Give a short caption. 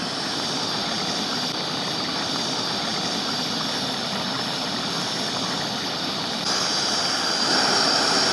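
Portable gas burner running on a high flame under an iron pot of duck roast gravy, which is bubbling and sizzling as it reduces.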